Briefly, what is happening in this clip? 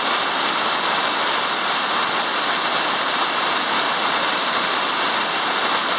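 Waterfall cascading over a broad rock face: a steady rush of falling, splashing water.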